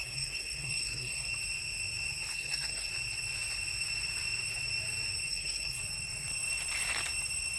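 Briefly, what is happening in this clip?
Steady, high-pitched insect drone, one held tone with overtones, with a few brief clicks or rustles.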